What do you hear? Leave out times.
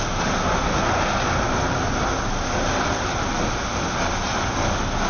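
Steady rushing hiss of a water hose played onto the glowing coke and slag dropped from a foundry cupola furnace, the water flashing to steam over the burning pile.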